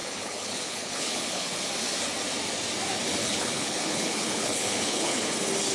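Carris historic tram running toward and past on its street rails, its wheel-and-rail rolling noise growing steadily louder as it approaches on the curve. A faint steady tone comes in near the end.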